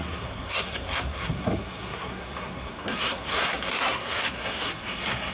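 A homemade kayak built from a blue plastic 55-gallon drum and PVC pipe is gripped and lifted by one person, giving scattered knocks, bumps and rubbing of plastic. The handling noise is busiest about two and a half to four seconds in.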